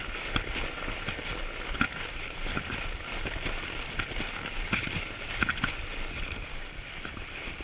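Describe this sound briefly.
Fat-tyre bike rolling over packed snow: steady tyre and wind noise on the bike-mounted camera's microphone.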